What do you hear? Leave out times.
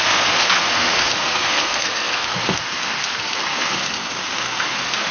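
Steady heavy rain falling.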